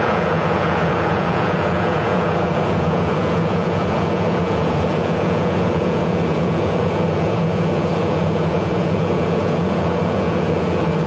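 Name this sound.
turboprop engine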